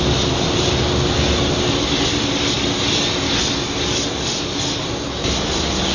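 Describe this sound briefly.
Air spray gun hissing as it sprays paint onto a steel truck body.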